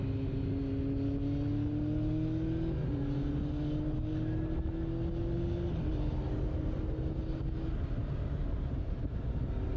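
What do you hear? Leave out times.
Suzuki Bandit 1200's inline-four engine under way, heard from the rider's seat.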